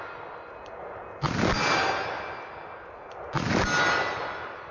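Two shots from a .44 Magnum revolver fired double action, about two seconds apart. Each shot is followed a fraction of a second later by the clang of the bullet striking a steel silhouette target about 50 yards off, and then a long echoing decay.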